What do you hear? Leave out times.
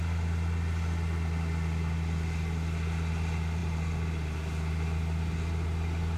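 Heavy earthmoving machine's diesel engine running steadily.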